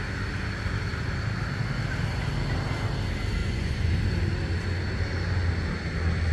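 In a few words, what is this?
road traffic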